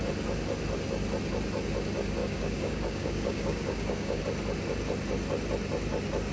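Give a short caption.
An engine idling steadily.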